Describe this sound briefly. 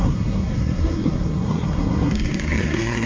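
Dirt bike engine running while riding, its pitch climbing as the bike speeds up.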